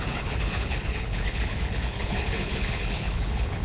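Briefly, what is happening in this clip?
Freight train boxcars rolling past, a steady rumble of wheels on the rails.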